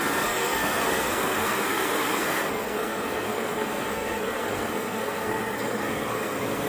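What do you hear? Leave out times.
Handheld hair dryer blowing steadily across a person's hair, a loud, even rushing.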